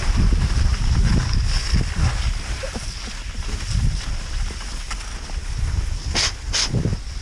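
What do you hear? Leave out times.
Wind buffeting the microphone while moving on skis, a loud uneven low rumble that swells and dips.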